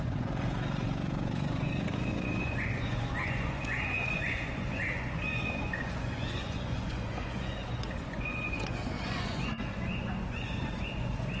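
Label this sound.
animal call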